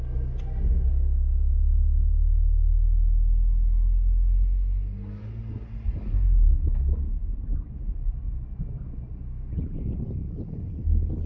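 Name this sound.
car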